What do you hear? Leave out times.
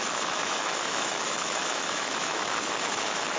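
Weedhopper ultralight's two-stroke engine and propeller running steadily in cruise flight, mixed with heavy wind rush over the open cockpit.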